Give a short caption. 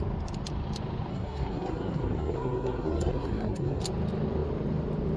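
Helicopter running close by, a loud steady rumble with a pulsing low end.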